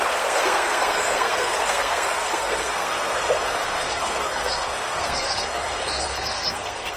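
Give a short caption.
Steady rush of flowing water like a stream.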